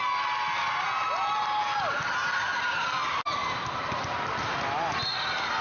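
Busy indoor volleyball hall: players' and spectators' voices, with a volleyball bouncing on the court floor. A short referee's whistle blast sounds about five seconds in, the signal to serve. The sound drops out for an instant about halfway through.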